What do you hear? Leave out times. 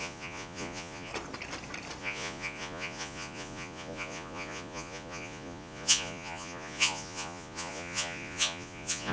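Close-miked eating sounds: chewing and lip smacking with many short, sharp clicks, and now and then chopsticks or a spoon tapping a dish or bowl.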